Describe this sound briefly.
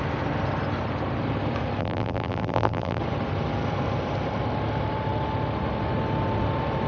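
Road traffic.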